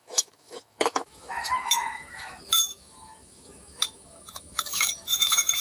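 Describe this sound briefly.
Steel pieces handled on a workbench: a metal channel and a square steel tube set down and moved, giving scattered clinks and knocks.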